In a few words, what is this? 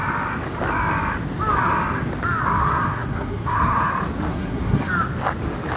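crow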